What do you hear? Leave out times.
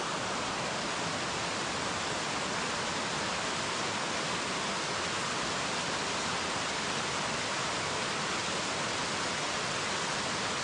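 Loud, steady rush of a fast mountain river.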